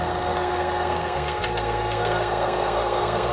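Treadmill DC motor driving a Harbor Freight wood lathe, speeding up as its speed control is turned from a few hundred rpm to well over 2,000 rpm. The running sound gets gradually louder, with a few faint ticks about one and a half seconds in.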